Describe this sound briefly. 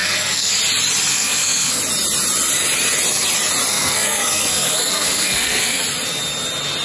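Vacuum cleaner running steadily as its nozzle is worked over a fabric sofa and the storage space beneath the seats.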